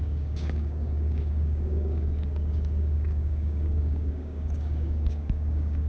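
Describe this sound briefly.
A steady low rumble.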